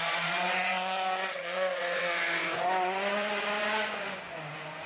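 Ford Focus rally car's engine revving hard as it accelerates past, its pitch rising and falling several times, then fading as it goes away.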